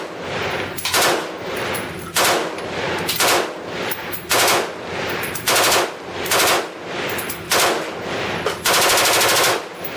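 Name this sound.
rifle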